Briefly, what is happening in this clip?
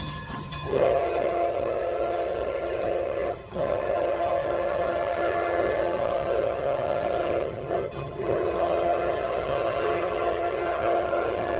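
Narrow-gauge steam locomotive No. 482, a K-36 2-8-2, pulling away with a fast, even run of exhaust chuffs over a steady hiss of steam.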